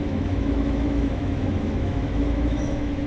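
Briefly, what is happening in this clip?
Mercedes-Benz Citaro city bus standing still with its engine idling.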